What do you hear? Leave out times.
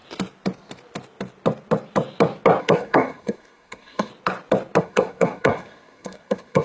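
A pestle pounding animal fat in a small mortar-like pot, mashing it with oil into oar grease.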